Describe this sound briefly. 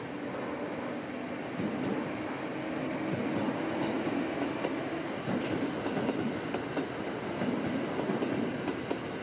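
Kintetsu electric commuter train running past on the elevated track, its wheels rumbling with rapid clacks over the rail joints. In the latter part a falling whine as a train slows for the station, with high-pitched wheel squeals.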